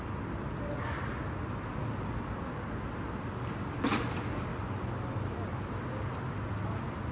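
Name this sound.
traffic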